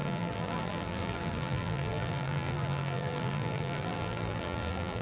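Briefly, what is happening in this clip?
Volute screw press sludge dewatering machine running: a steady low electric drive hum over mechanical noise.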